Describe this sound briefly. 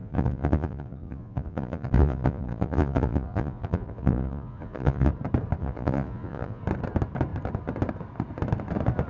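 Aerial fireworks shells bursting in a dense, continuous barrage of bangs and crackling, many overlapping with no pause.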